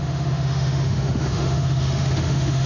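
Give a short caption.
EMD WDP-4D diesel locomotive hauling an express.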